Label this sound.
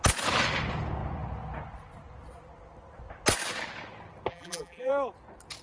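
shotgun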